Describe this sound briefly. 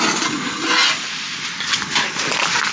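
Metal camp mug handled on a wood-stove top.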